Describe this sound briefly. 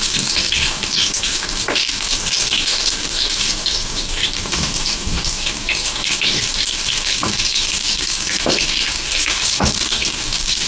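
Besan-battered potato slices deep-frying in hot oil.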